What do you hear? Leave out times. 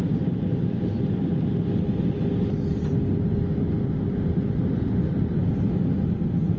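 Jet airliner cabin noise heard from a window seat during descent: an even, loud rush of airflow and engine drone with a steady humming tone in it.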